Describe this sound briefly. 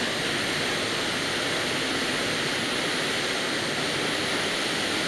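Waterfall running high, plunging into a pool in a narrow rock gorge: a loud, steady rush of falling water.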